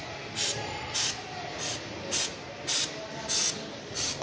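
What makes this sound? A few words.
aerosol spray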